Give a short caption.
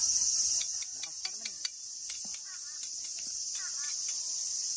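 A steady, high-pitched chorus of summer cicadas.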